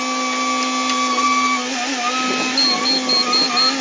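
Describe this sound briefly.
Bobcat T66 compact track loader's diesel engine running steadily at working speed, with a steady hum from the machine, while it carries a heavy oak log on its forks.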